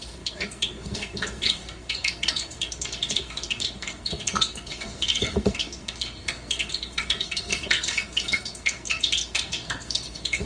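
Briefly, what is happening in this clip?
Hands dredging seasoned spareribs in flour in a stainless steel mixing bowl: soft rustling, with a few dull thumps as the ribs hit the bowl, over a continuous patter of faint small ticks.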